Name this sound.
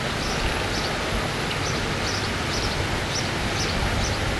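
ambient noise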